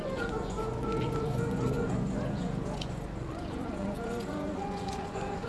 Berlin: Vermessungspunkt Friedelstraße / Maybachufer - Klangvermessung Kreuzkölln ::: 18.07.2011 ::: 18:19